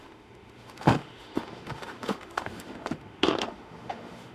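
Cardboard trading-card hobby boxes being handled: knocking and rubbing as one box is pulled from a stacked pile and set down on the table. A single thump about a second in is the loudest sound, with lighter taps after it and another knock near the end.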